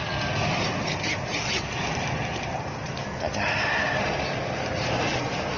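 Motorbike engine running at low speed as it rides up close, a steady low drone with a brief louder rush about three and a half seconds in.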